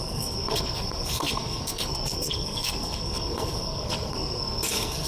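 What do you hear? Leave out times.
Crickets trilling steadily in a high, unbroken tone.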